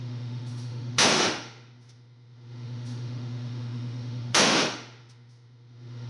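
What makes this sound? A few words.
revolver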